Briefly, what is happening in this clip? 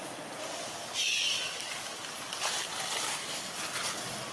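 Dry leaf litter crackling and rustling as macaques move over it.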